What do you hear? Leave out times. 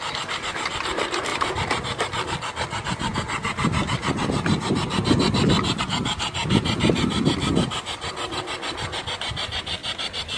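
LGB G-gauge model train running on garden track: a steady, fine rasping clatter of wheels and motor gearing.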